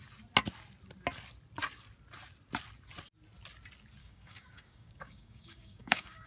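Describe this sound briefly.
Metal spoon stirring a wet mixture of raw small fish and chopped herbs in a stainless steel bowl.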